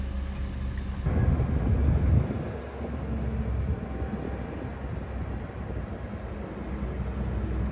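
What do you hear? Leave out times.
Heavy diesel earthmoving machinery running with a steady low rumble.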